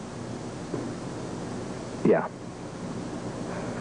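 Steady background hiss under a pause in the dialogue, broken by a single short spoken "Yeah" a little past two seconds in.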